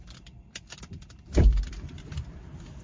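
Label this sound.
car door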